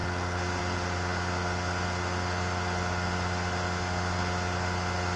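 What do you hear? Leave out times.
Pusher engine and propeller of an amphibious flex-wing microlight trike running steadily in cruising flight, holding one unchanging pitch.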